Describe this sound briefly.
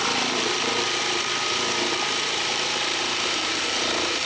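Corded electric jigsaw running and cutting across a wooden board, a steady loud buzz of motor and reciprocating blade.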